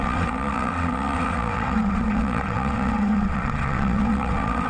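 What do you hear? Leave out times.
Polaris RZR XP 900 side-by-side's parallel-twin engine running hard, held at high revs.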